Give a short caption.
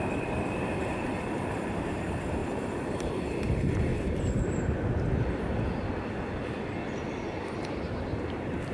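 Freight train of covered hopper cars rolling away, its rumble fading steadily.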